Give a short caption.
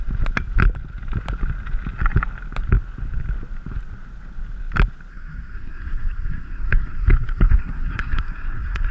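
Mountain bike rolling over a rocky gravel trail, heard from a camera riding along with it: many irregular knocks and rattles from the stones, over a low rumble of wind on the microphone.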